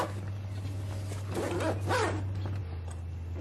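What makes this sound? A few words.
zipper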